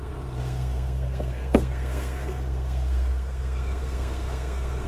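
Outboard motor running steadily at trolling speed, with water churning in the wake and wind on the microphone. A single sharp click a little under two seconds in.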